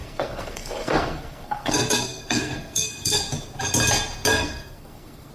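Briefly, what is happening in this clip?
Knocks and clatter of a plastic food processor bowl and grating disc being handled.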